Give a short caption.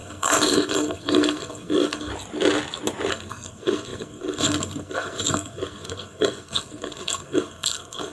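Crisp fried fuchka (pani puri) shells being bitten and chewed.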